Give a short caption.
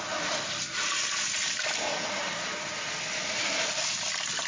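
Water sloshing and fizzing in a basin as hands dip, squeeze and crumble chunks of dry red-brown dirt into it, the soaked dirt foaming.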